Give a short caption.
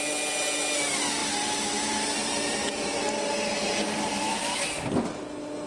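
TMS 45 firewood processor at work.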